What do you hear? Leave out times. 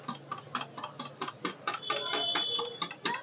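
Wheat flour being sifted through a round hand sieve over a brass parat.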